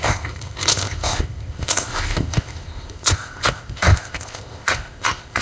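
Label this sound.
slime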